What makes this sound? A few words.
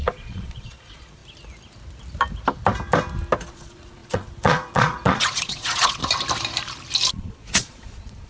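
knife chopping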